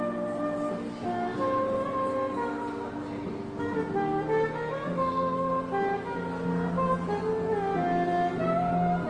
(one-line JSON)
{"title": "Shopping Aricanduva - Avenida Aricanduva - Jardim Marilia, São Paulo - SP, Brasil - Saxofonista e Baixista em um café", "date": "2019-04-06 19:21:00", "description": "Gravação de um saxofonista e um baixista feita de frente a um café no Shopping Leste Aricanduva durante o dia 06/04/2019 das 19:21 às 19:33.\nGravador: Tascam DR-40\nMicrofones: Internos do gravador, abertos em 180º", "latitude": "-23.57", "longitude": "-46.50", "altitude": "757", "timezone": "America/Sao_Paulo"}